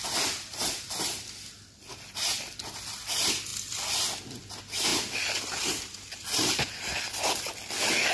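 Plastic pond-liner sheet rustling and crinkling as it is handled and scraped, in a run of irregular short strokes.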